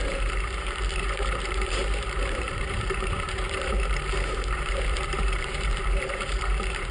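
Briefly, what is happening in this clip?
Bicycle rolling along a gravel road, heard from a handlebar-mounted camera: a steady low rumble of tyres on gravel with constant small rattles and ticks from the bike.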